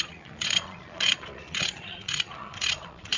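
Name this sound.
ratchet wrench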